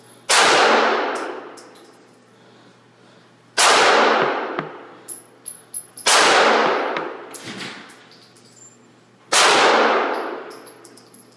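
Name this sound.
pistol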